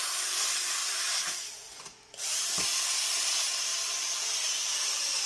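Black+Decker cordless screwdriver motor running in two runs, about two and three seconds long, with a short pause between, driving a screw tight.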